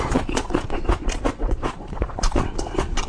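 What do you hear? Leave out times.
Close-miked chewing and biting of food.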